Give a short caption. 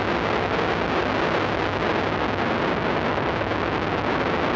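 Dirt late model race cars running on the track, heard as a steady, dense wash of engine noise through a poor microphone, with no single car standing out.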